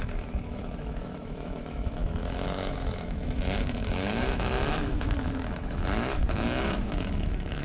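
Racing car engine sound: engines revving hard, the pitch rising and falling several times through the middle.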